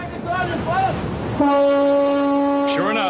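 A ship's horn sounding one long steady blast from about one and a half seconds in, over sea noise with short rising-and-falling cries before it and again near the end.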